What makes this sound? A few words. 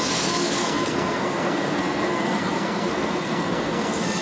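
freight locomotive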